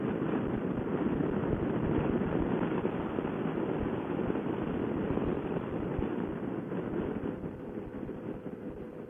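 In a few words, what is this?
wind noise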